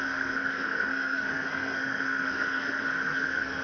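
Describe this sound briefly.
Jet ski engine running at a steady cruising pitch while underway, over a steady rush of water and wind.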